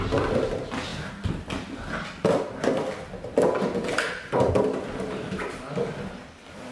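A litter of eight-week-old Belgian Malinois puppies mobbing and tugging at an insulated freezer bag: fabric rustling, repeated thumps and scuffles of paws on a wooden floor, and short puppy growls.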